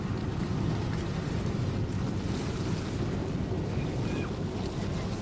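Steady low roar of a Boeing 767-300 airliner's jet engines on final approach, mixed with wind rumbling on the microphone.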